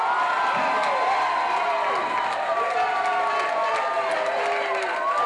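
Club audience cheering, whooping and shouting, with some clapping, many voices overlapping.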